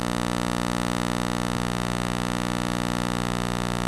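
Steady electrical buzz: mains hum with a dense stack of overtones, coming through the microphone and sound system.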